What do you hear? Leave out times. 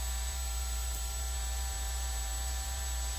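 Steady electrical hum with hiss, unchanging throughout: mains hum in the recording rather than any sound from the arena.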